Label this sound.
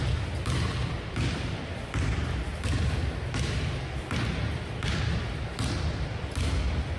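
basketball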